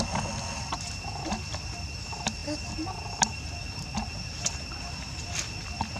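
Steady high-pitched insect chirring, two even tones held throughout, with scattered small clicks and taps over it, the sharpest about three seconds in.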